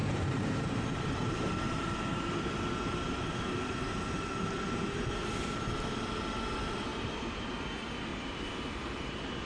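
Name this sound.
electric train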